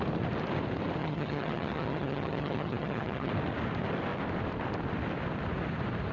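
Strong wind buffeting the microphone over the steady noise of storm surf breaking on a shingle beach.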